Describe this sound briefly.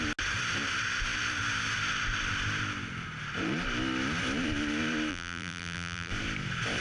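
Motocross bike engine revving hard and dropping off again and again as the rider accelerates up through the gears, shuts off and picks up again around the track, heard close up from the bike itself over a steady hiss.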